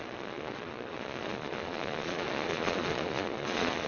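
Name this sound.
wind noise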